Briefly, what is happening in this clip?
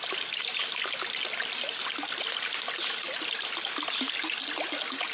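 Water trickling and splashing steadily, running down a small channel over a bamboo water wheel into a shallow pond.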